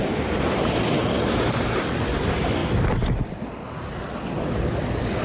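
Small sea waves breaking and washing over a rocky, pebbly shore, with wind buffeting the microphone. A short thump about three seconds in, after which the surf sound dips and slowly builds again.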